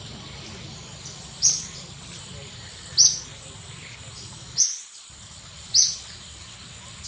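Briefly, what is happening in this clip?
A bird chirping.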